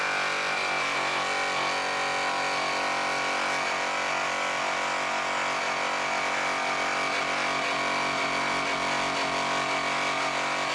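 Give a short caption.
DeWalt DWP849X variable-speed rotary polisher running a yellow airway cutting wheel loaded with rouge against a metal car wheel, in the first cutting stage: a steady motor whine whose pitch shifts a few times.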